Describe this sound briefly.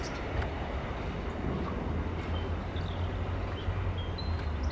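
Outdoor railway-platform ambience as a train's sound dies away: a steady low hum and general background noise, with birds chirping now and then.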